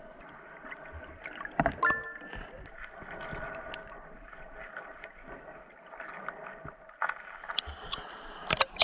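Underwater sound picked up by a submerged camera: muffled water noise with scattered knocks and clicks as the catch bag and rod are handled among the rocks. A short ringing ping sounds about one and a half seconds in, and two sharp clicks come close together near the end.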